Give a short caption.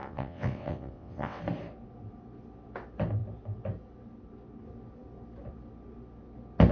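Silicone spatula scraping cake batter out of a plastic mixing bowl into a bundt pan, with scattered taps and knocks of bowl and spatula.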